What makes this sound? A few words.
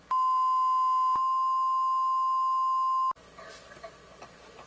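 test tone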